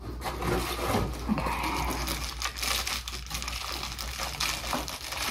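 Packaging wrap crinkling and rustling as it is handled and pulled off, with small crackles throughout.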